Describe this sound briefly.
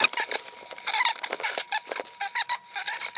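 Clear plastic bag crinkling under the hands, a dense run of small crackles and short squeaks, while a circuit board and ribbon cable are handled. A faint steady whine sits underneath.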